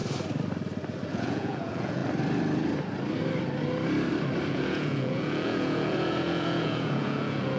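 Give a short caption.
Small single-cylinder engine of a 115cc Aveta Ranger Cub Cross underbone motorcycle running while being ridden, its pitch rising and falling with the throttle.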